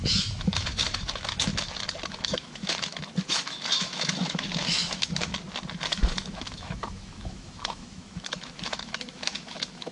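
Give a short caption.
A dog eating dry kibble and cucumber slices from a stainless steel bowl: a steady, irregular run of crunching and chewing clicks.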